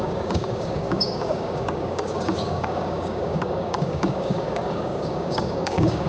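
Table tennis rally: a plastic ball clicking off rackets and the table in a long exchange, a crisp knock every half second to a second, the loudest about five and a half seconds in. A steady hum of the arena and its crowd runs underneath.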